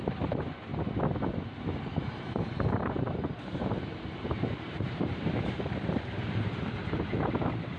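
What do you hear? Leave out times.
Ride-along sound of a motorcycle moving through town traffic: steady engine and road noise that surges unevenly, with passing traffic around it.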